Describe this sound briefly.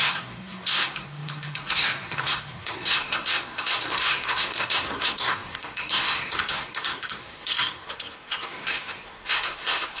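Quarter-inch ratchet clicking in quick runs of short strokes, driving the oil pickup tube's lower bolt through a 10 mm universal socket on a BMW M52 engine.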